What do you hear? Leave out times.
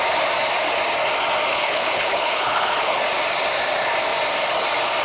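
Loud, steady rushing noise of a tractor-drawn tobacco ridging and film-mulching implement at work, heard from a camera mounted on the machine.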